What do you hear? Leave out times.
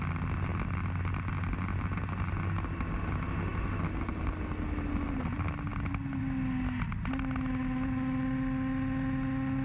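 Open-wheel race car's engine heard on board at racing speed, running at a mostly steady pitch.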